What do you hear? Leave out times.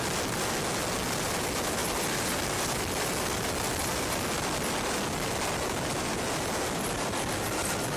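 Steady rush of wind over the microphone of a moving scooter, with the scooter's engine running underneath and a few faint tones that drift slightly in pitch.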